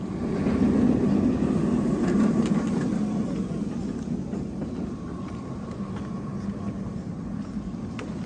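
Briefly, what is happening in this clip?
B&M launched roller coaster (Mandrill Mayhem) on a test run, its train rumbling along the steel track.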